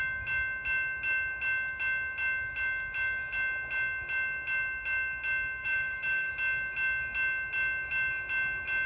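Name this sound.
crossing bell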